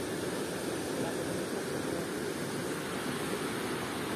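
Steady rushing of water pouring through a weir's sluice gate, a loud, even roar.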